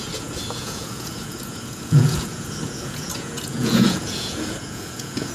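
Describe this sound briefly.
Close-miked eating of pani puri: crisp, hollow puri shells cracking and crunching.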